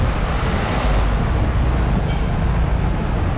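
Road traffic on a city street, with cars and motorcycles passing close by and heavy wind rumble on the microphone. The noise is loud and steady, heaviest in the low end.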